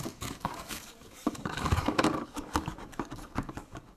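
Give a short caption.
Cardboard product box being handled and opened: scraping and rustling of cardboard with many small knocks and taps.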